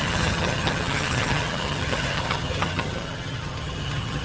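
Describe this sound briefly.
Off-road pickup truck engine working up a very steep dirt slope.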